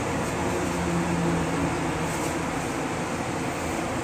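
Steady running noise of a Nagoya Tsurumai Line 3000-series subway train, heard from inside the car, with a low hum that swells slightly about a second in.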